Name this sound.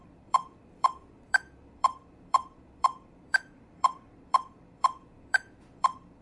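metronome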